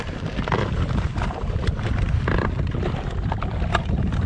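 Steady wind noise on the microphone over water, with scattered small clicks and rustles and a short scratchy rasp about halfway through as hands rummage in the zipped pocket of a soft cooler bag.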